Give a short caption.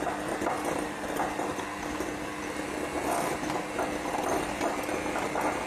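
Oster electric hand mixer running steadily, its beaters shredding cooked chicken in a bowl.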